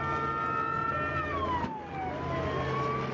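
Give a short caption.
Several police vehicle sirens wailing at once, their tones slowly rising and falling out of step with one another, over a steady low hum.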